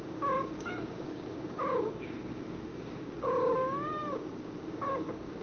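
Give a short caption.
Cats meowing back and forth.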